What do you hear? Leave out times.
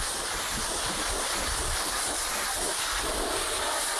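High-pressure washer jet from an HTP pump spraying water against a truck's chassis and wheel arch: a steady hiss with a low rumble underneath.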